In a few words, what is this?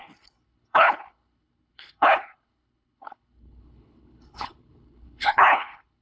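dog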